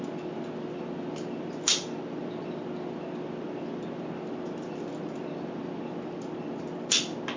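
Two sharp snips of a hand wire tool cutting and stripping wiring-harness wire, one about one and a half seconds in and one near the end, followed closely by a lighter click. A steady low hum runs underneath.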